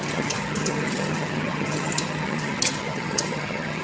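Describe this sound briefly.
Cellophane shrink-wrap on a trading-card deck crinkling under fingers picking at it: a scatter of small, irregular crackles over a faint, steady low hum.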